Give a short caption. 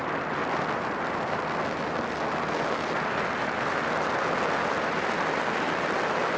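Steady wind rush on the microphone of a motorcycle riding at speed, with the Honda Rebel 250's engine running underneath.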